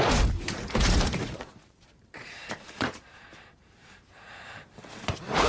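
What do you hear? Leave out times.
Film fight sound.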